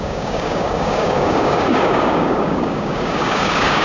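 Sea surf breaking and washing up a pebble beach, with wind buffeting the microphone. A short thump about two seconds in is the loudest moment.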